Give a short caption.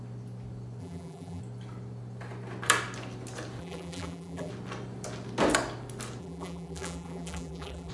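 Cereal being eaten with a metal spoon from a ceramic bowl: scattered clinks and knocks of the spoon against the bowl and chewing of the crunchy cereal, over a steady low hum.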